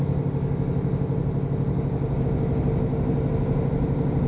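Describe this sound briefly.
Diesel railcar's engine running under power as the local train pulls away, heard inside the passenger cabin.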